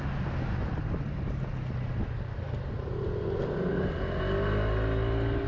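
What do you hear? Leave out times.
Wind rushing over the microphone of a PGO Tigra 150 scooter riding at speed, with its single-cylinder engine running underneath.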